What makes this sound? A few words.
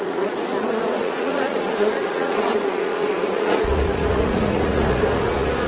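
bees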